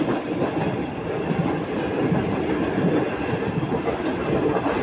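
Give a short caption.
Passenger train coaches running along the track, heard from aboard at an open doorway: a steady rumble and rattle of the carriage, with occasional sharp clacks from the wheels.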